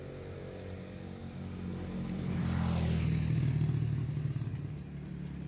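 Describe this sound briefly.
A motor vehicle passing close by.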